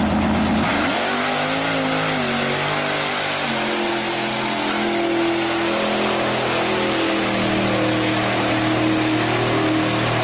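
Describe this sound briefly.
Big-block Ford V8 of a mud truck rumbling at low revs.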